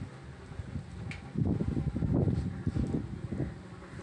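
Low, irregular rumbling buffeting on the camera microphone, swelling in the middle for about two seconds, with a faint click just before.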